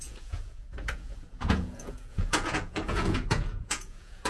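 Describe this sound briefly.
Clatter and a dozen or so sharp knocks as a door is opened and handled.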